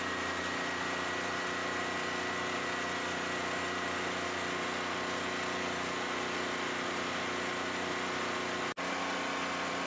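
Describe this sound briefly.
Yamakoyo SH7000DXE generator's 13 hp engine running steadily on natural gas under a heavy load of about 5600 W.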